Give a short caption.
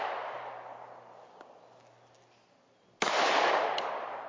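Handgun shots fired one at a time, about a dozen in all, each sharp crack trailing off in a long echo.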